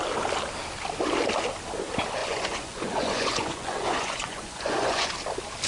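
Water splashing and sloshing in repeated strokes about a second apart, as someone wades through shallow water.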